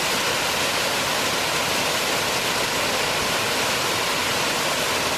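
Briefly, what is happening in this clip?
A waterfall's steady rush of water pouring over rock and splashing into a pool.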